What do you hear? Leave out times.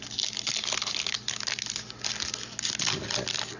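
Foil wrapper of a 2021 Illusions football card pack being torn open and crinkled by hand.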